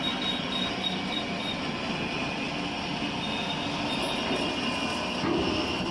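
Stone chips sliding and pouring out of a Tata 3118 tipper's raised steel body: a steady grinding rush. A sharp thump about five seconds in, and the rush stops soon after.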